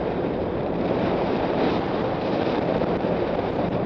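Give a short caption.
Snowmobile engine running under way, mostly buried under heavy wind rushing over the microphone.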